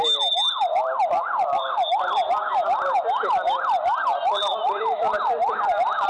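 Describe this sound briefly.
Ambulance siren on a fast yelp.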